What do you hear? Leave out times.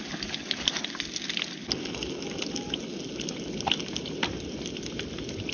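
Oil sizzling in a small frying pan on a portable gas stove as a piece of fish fries, with many small scattered crackles and pops.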